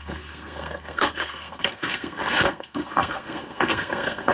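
A cardboard subscription box being opened and unpacked: scattered rustling and crinkling of packaging, with a sharp snap about a second in.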